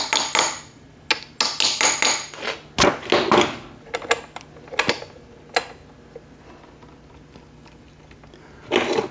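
A hammer tapping steel transmission parts, driving the fifth-speed synchronizer slider and fork into place. It opens with a quick run of about five ringing metallic taps, then scattered clinks and knocks as the parts are worked, and a last cluster of clinks near the end.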